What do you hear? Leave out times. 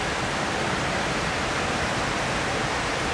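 Steady outdoor rushing ambience.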